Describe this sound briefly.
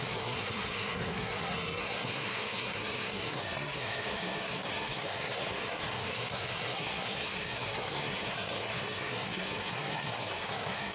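Taiwan Railway Fu-Hsing passenger train, hauled by electric locomotive E407, running past on the rails: a loud, steady rumble of steel wheels with clickety-clack over the rail joints as the coaches go by.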